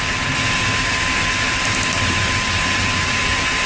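A few faint computer keyboard taps about halfway through, over steady microphone hiss and a thin, faint steady whine.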